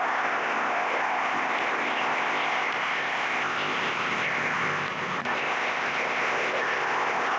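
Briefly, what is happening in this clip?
Steady rushing noise that starts abruptly a moment in.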